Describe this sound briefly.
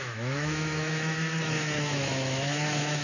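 RedMax BZG260TS string trimmer's two-stroke engine cutting weeds.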